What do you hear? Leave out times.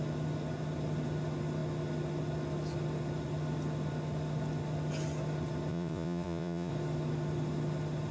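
Jet airliner's engines idling on the ground, a steady hum with several constant tones over a low rumble, heard inside the cabin at a window seat over the wing.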